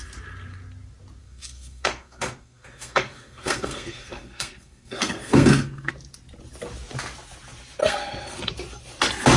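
Scattered clicks and knocks of metal parts being handled on a Singer 500J sewing machine as its top cover comes off and the machine is turned on the table. Two louder knocks come about five seconds in and near the end.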